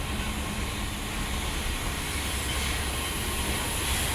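SL Hitoyoshi's passenger coaches rolling slowly past behind a diesel locomotive: a steady low rumble of the moving train.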